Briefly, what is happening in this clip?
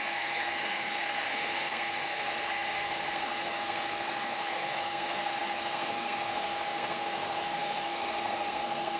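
CNC milling machine running steadily as an end mill cuts the rear-sight relief pocket into a pistol slide: a constant whine with a steady high hiss over it.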